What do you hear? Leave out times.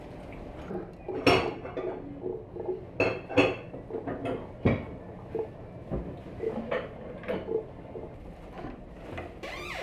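Irregular clinks and knocks of dishes and cutlery, including a fork knocking against a large glass jar while pickled tomatoes are lifted out onto a plate.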